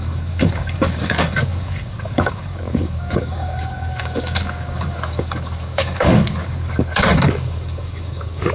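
Chickens calling faintly, among scattered light knocks and taps. Two louder, sharper sounds come about five and a half and six and a half seconds in.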